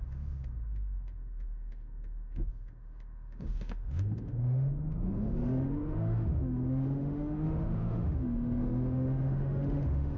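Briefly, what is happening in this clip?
BMW M340i xDrive's 3.0-litre turbocharged straight-six heard inside the cabin during a full-throttle launch.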